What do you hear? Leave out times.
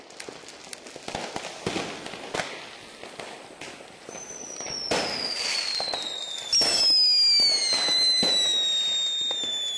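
New Year's Eve fireworks going off at close range: a string of bangs and crackling.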